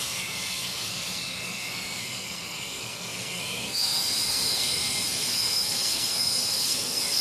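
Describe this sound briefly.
Aermacchi MB-339 jet trainers taxiing, their Rolls-Royce Viper turbojets giving a loud, high whine over a steady rumble. The whine rises in pitch, drops, and jumps up again several times.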